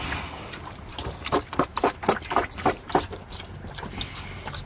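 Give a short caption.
American Guinea Hog cross piglets chewing wet grain from a feeding tub: smacking chomps.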